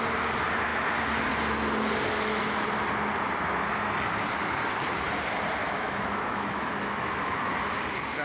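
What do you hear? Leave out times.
Road traffic on a town street: cars and a light truck passing.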